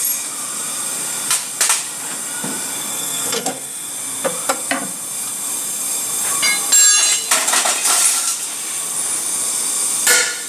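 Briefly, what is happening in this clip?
Scattered metal knocks and clanks from hand tools working on a Toyota Avanza's lower control arm.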